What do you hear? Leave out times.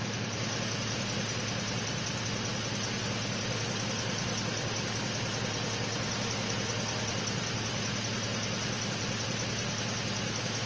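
Truck engine idling steadily at a constant low pitch, with no change in speed.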